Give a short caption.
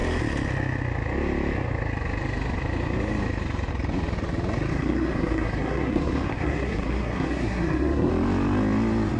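Suzuki motocross bike engine running hard while riding, its pitch rising and falling over and over with the throttle.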